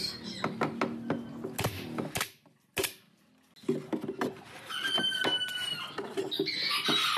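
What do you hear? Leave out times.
Pneumatic brad nailer firing into pine framing, many sharp shots at irregular intervals, with knocks from the boards being handled between them.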